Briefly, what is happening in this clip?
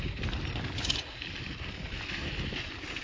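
Wind blowing across the microphone over the rumble of a mountain bike rolling along a dirt trail.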